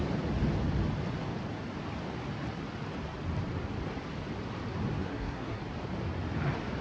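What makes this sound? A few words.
ocean waves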